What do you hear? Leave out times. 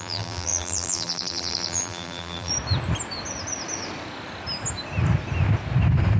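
Small birds chirping.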